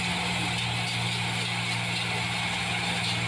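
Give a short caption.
New Holland 1545 combine harvesters running steadily while cutting and threshing rice: a loud, even engine and machinery hum, the nearer combine dominating.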